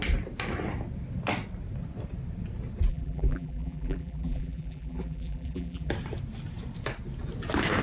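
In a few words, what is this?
toy truck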